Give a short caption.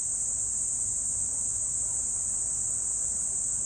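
A steady, high-pitched chorus of insects, shrill and unbroken.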